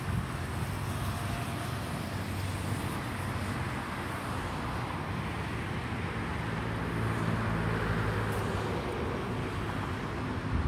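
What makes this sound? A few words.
road vehicle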